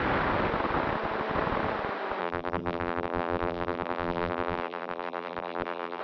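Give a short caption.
Radio-controlled model Cessna 188 in flight heard from an onboard camera: the motor and propeller drone under a heavy rush of wind on the microphone.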